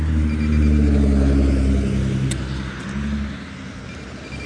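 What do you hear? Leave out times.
A motor vehicle's engine running close by.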